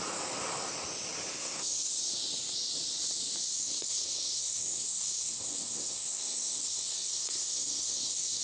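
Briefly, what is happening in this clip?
Steady hiss of an oxy-fuel torch flame heating a drive shaft's double cardan U-joint bearing cap to burn out the injected plastic retainer.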